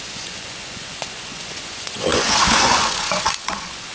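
Close handling noise: a short burst of rustling a little after two seconds in, then a few sharp clicks just before the end.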